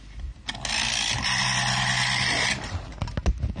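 Handling noise as the recording device is gripped and picked up: a steady rubbing whirr for about two seconds, then a quick run of small knocks and clicks near the end.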